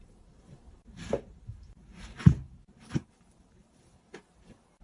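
Dog moving about in a padded pet bed: a few short, soft thumps and scuffs, the loudest about two and a half seconds in, then a couple of faint ticks.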